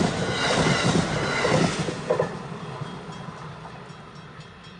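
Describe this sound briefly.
A passing train rumbles and fades.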